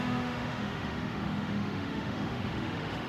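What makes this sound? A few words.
traffic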